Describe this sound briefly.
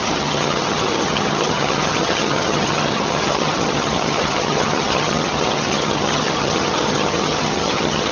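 Steady heavy rain falling on forest foliage, an even hiss of drops on leaves.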